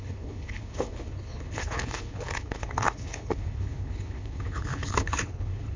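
Small clicks, taps and scrapes of a glass lens dome with a cork gasket being handled and seated into a metal lantern lens ring, with glove rustle, over a steady low hum.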